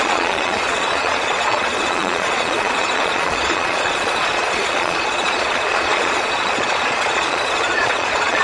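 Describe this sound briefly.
Steady running-water sound like a flowing stream, even and unbroken, with a thin steady high tone held underneath, used as the masking background track of a subliminal recording.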